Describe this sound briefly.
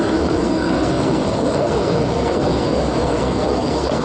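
Insects droning steadily in a high pitch, over a soft low background hiss of open-air ambience.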